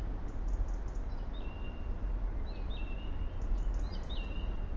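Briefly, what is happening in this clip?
Songbirds singing in short, repeated phrases of high chirps and trills, over a steady low rumble.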